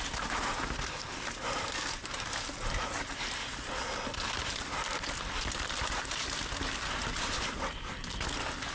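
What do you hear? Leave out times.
Santa Cruz Megatower mountain bike ridden fast down a rough trail: continuous noise of tyres rolling over dirt and rocks, with frequent knocks and rattles from hits on the terrain.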